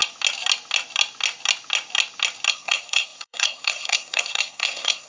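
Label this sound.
clock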